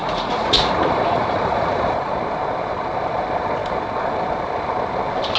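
Steady room hum with a single sharp click about half a second in and a few faint clicks near the end.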